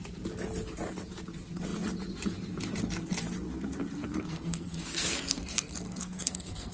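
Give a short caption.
Guinea pigs chewing crisp Belgian endive and pak choi leaves: faint, quick crunches and clicks.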